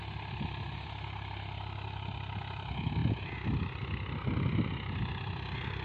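Swaraj 735 FE tractor's three-cylinder diesel engine running steadily under load, pulling a disc harrow through ploughed soil in second high gear. Uneven low rumbles join the steady drone from about three seconds in.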